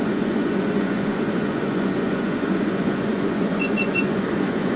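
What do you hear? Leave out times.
Steady, unchanging rushing noise from the rocket's onboard camera in flight, strongest low in the range.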